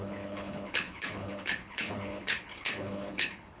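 Kemppi MIG/MAG welder switched on with a click, its transformer humming steadily, with about seven sharp clicks at its front-panel controls as it powers up. The welder, just repaired with a new transformer, comes back to life.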